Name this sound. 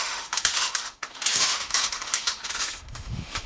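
metal struts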